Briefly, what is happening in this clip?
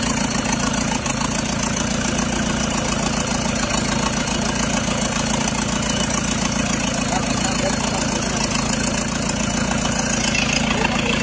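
Isuzu 4JX1 four-cylinder turbodiesel idling steadily with diesel clatter, heard close to the turbocharger.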